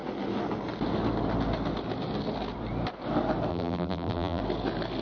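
Skateboard wheels rolling over pavement with a steady rumble, broken by sharp clacks of the board at the start and about three seconds in.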